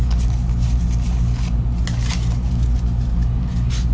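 Steady low hum, with a few light rustles and taps of trading cards being handled.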